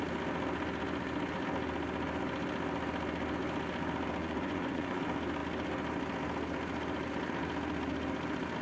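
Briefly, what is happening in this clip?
Rice-husk bran grinding machine running steadily under load, grinding husks into fine bran: an even, unbroken machine hum with grinding noise over it.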